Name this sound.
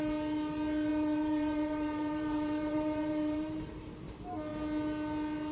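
train horn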